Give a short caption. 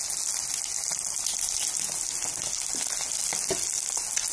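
Eggs frying in hot oil in a wok for an omelette.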